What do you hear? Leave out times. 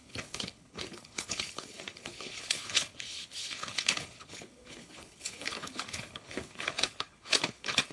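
A sheet of white paper being folded and creased by hand, in a string of short, irregular rustles and crinkles.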